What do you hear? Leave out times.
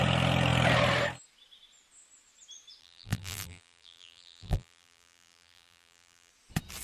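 DIY mini tractor's motor running steadily.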